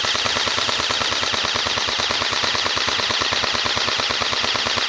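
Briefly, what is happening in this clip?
Airsoft electric rifle (AEG) firing one long, unbroken full-auto burst, its shots ticking at a fast, even rate.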